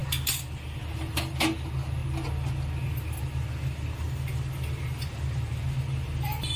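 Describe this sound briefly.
A gas stove being lit.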